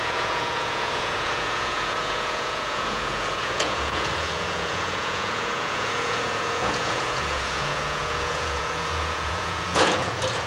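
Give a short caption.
Heavy demolition machinery working on rubble: a steady engine drone with intermittent clanks and knocks.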